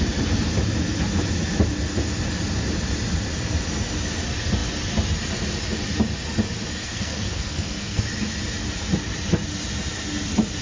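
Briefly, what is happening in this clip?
Saxon IV K narrow-gauge steam locomotive running under steam: a steady low rumble of wheels and running gear with steam hissing and occasional sharp clicks from the rails.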